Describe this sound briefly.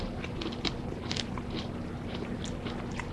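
Close-miked crunching and chewing of a freeze-dried Laffy Taffy.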